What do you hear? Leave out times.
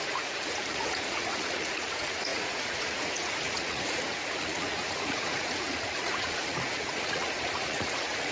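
Steady rushing of a flowing river, with a few faint small ticks now and then.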